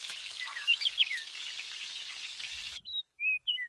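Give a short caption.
A layered rural soundscape.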